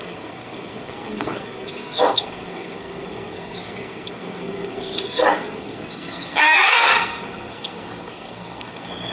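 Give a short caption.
Harris's hawks calling in the nest.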